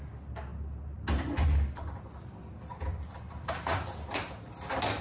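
A front door shutting with a heavy thump about one and a half seconds in, followed by light clicks and rustling from keys and a carried shopping bag.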